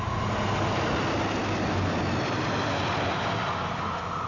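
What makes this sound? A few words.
freight train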